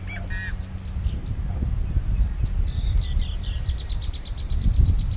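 Marsh birds chirping over a steady low rumble: a few quick chirps at the start, then a rapid, evenly spaced trill of chirps through the middle.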